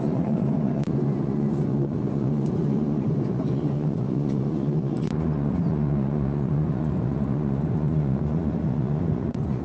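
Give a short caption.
Jet airliner cabin noise in flight, heard from a window seat.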